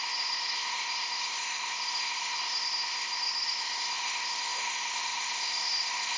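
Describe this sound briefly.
Gantry CNC router cutting framing ribs out of baltic birch plywood: a loud, steady whine and hiss from the spindle and bit in the wood, unchanging throughout.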